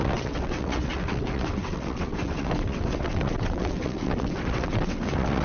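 Churchward Mogul 5322 and Collett 2-8-0 3850 double-heading a train and working hard, their exhaust beats coming thick and fast, heard from a carriage window just behind the tenders. Heavy wind buffeting on the microphone runs underneath.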